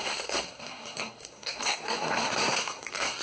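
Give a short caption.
Clear plastic Haribo sweet packets and a thin plastic tray crinkling as hands handle them, in irregular bursts.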